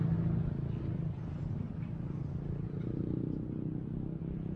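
Passing road traffic: one motor vehicle's engine hum fades away over the first second or so, and another engine comes up about three seconds in.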